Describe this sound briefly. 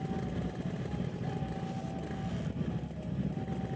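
Passenger train rumbling past at a level crossing.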